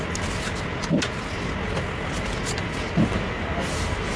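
Two dull knocks on the tabletop while the papers are handled: a sharp one about a second in and a softer one about three seconds in, over a steady low hiss.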